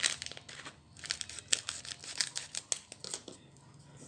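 Foil-lined drink sachets crinkling and crackling as they are handled, a quick irregular run of sharp rustles.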